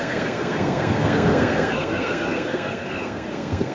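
Waves washing on a shore with birds calling over them in short wavering calls, slowly fading out.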